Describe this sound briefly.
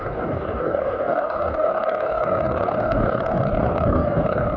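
RC car driving over gravel.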